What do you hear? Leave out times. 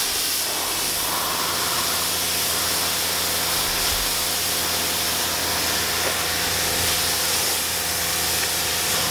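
Pressure washer spraying a jet of water to rinse shampoo foam off a car body: a loud, steady hiss of spray over the washer's motor and pump humming underneath.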